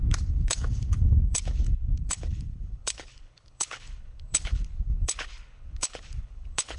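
Suppressed Smith & Wesson Model 2206 .22 LR pistol firing a steady string of about ten shots, roughly one every three-quarters of a second.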